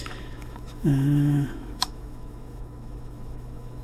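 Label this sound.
cable tester beeper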